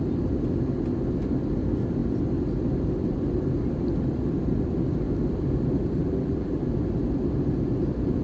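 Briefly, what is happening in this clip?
Steady cabin noise of an Airbus A321neo on approach, heard from a window seat inside the cabin: a constant low drone of the engines and the airflow over the fuselage, unchanging in level.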